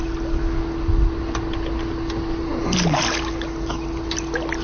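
Small knocks and rustles of handling in a small fishing boat, over a steady hum.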